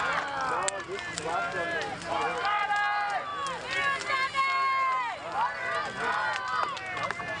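A crowd of many voices shouting and calling over one another, with a few long drawn-out cries in the middle.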